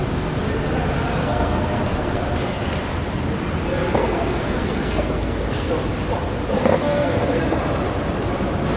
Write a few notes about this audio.
*Listen with headphones for best acoustic results. A short acoustic documentation of tones of spaces at Hauptbahnhof Weimar (Main Station of Weimar), First 35 seconds: ambience outside, 36 to 2:25: ambience inside hall, 2:26 to end: ambience of platform 3. Recording and monitoring gear: Zoom F4 Field Recorder, LOM MikroUsi Pro, Beyerdynamic DT 770 PRO/ DT 1990 PRO.